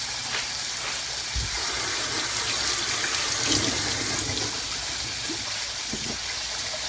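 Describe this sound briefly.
Pork chops searing in oil in a frying pan, a steady sizzle.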